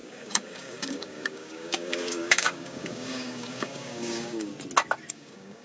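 Scattered sharp clicks and clinks of small hard objects, a dozen or so at irregular intervals, over faint wavering tones.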